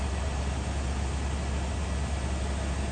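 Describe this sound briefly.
Helicopter cabin noise: the steady, deep drone of the rotor and turbine heard from inside the cabin.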